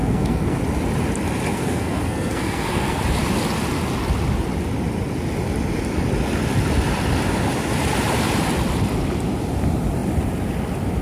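Ocean surf breaking and washing up the beach in a steady rush, with wind rumbling on the microphone. One wave washes up more brightly about seven and a half seconds in.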